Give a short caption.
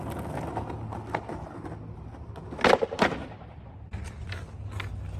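Skateboard wheels rolling over rough, cracked asphalt with a steady rumble, broken several times by sharp clacks of the board hitting the ground.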